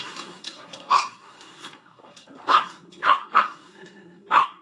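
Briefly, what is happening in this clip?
Small dog barking repeatedly in play, about ten sharp barks at uneven intervals, with scuffling between them.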